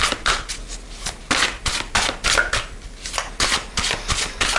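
Tarot cards being shuffled by hand: an irregular run of short, quick clicks and slaps, several a second.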